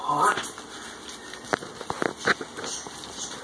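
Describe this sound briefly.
A hand rubbing shampoo into a cat's wet fur: soft rubbing and handling noise.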